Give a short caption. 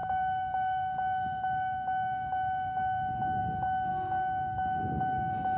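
Level crossing warning alarm sounding a steady pulsing tone throughout, while an electric commuter train (KRL) passes through the crossing, its wheels clattering over the rails.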